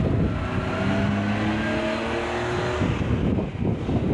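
A motor vehicle's engine accelerating: a hum rising slightly in pitch for about three seconds, then fading, with a few knocks near the end.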